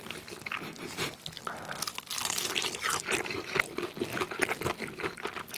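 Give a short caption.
Close-miked biting and chewing of crunchy glazed fried chicken: crisp batter crackling and crunching in quick, irregular bites.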